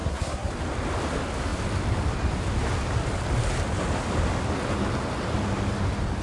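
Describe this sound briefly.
Strong wind rumbling on the microphone over waves, with the faint drone of a speeding twin-outboard powerboat passing.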